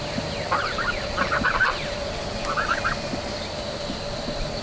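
Domestic geese and ducks calling in quick runs of short honking notes: about a second in, again near three seconds, and at the end.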